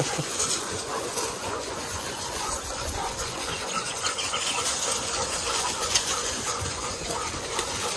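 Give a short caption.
Dogs moving about through bush, with scattered faint rustles and footfalls over a steady outdoor hiss; no barking.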